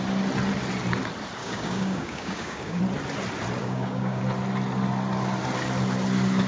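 Sea-Doo Spark 3up jet ski running at speed, its Rotax 900 ACE three-cylinder engine droning steadily. The engine note breaks off briefly about half a second in and again between one and a half and two and a half seconds in, over the hiss of spray from the jet on the water.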